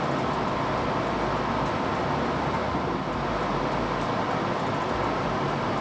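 Kitchen range hood extractor fan running with a steady, loud rushing noise.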